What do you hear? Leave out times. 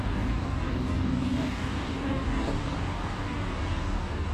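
Busy downtown street ambience: a steady rumble of traffic, including a city bus, with passersby talking along the crowded sidewalk.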